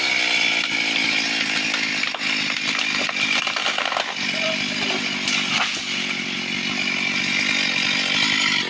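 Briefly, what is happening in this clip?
Stihl MS 382 two-stroke chainsaw cutting through a tree trunk. The engine bogs and revs back up as the chain bites.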